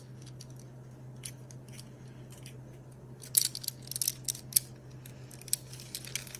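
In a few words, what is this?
lego bricks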